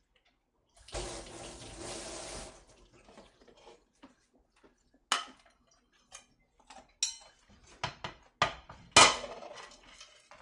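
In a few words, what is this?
knife chopping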